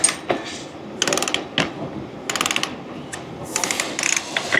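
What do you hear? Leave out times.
Ratchet wrench clicking in repeated short strokes, with metallic clinks, as a special socket tool loosens the A320 main-wheel axle nut.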